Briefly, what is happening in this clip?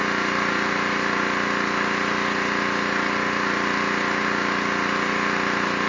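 Gas-engine pressure washer running steadily, with the hiss of its water spray.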